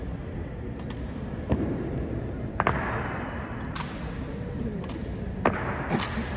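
Honor guard rifle drill: sharp slaps and knocks of hands and boots on rifles and of rifles on the floor, about six in all, the loudest a quick double strike about three seconds in. Each one echoes briefly off the hall's marble walls.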